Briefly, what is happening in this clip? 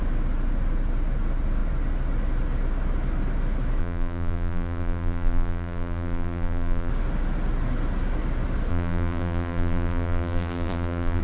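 City bus engine and road noise heard from inside the bus while it drives: a steady low drone with road rumble.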